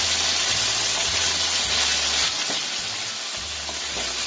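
Cornstarch-coated chicken pieces shallow-frying in a little oil in a wok over a low-to-medium flame: a steady sizzle that eases for a moment past the halfway point and comes back near the end.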